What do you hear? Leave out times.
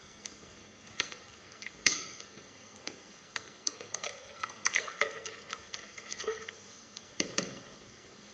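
Paintbrushes working in a bucket of thick green paint.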